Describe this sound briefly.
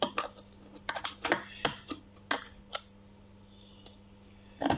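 Hard plastic motor end housing and motor body clicking and knocking as they are handled and fitted together.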